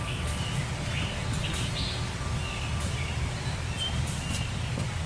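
Birds chirping in short, scattered calls over a steady low background rumble.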